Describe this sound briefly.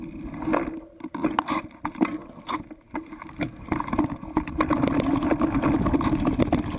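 Small motorboat's engine running, its loudness rising and falling unevenly, with a few brief dips.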